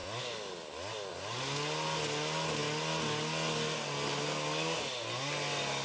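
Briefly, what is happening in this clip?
Small petrol engine of a PC 75 motorized palm cutter revving in repeated bursts while pruning oil palm fronds.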